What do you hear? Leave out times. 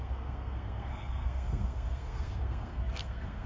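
Steady low rumble of a running engine.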